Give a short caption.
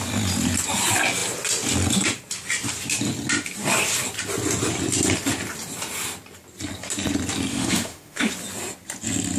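English bulldog breathing noisily and snuffling over a bowl of raw food, in irregular bursts.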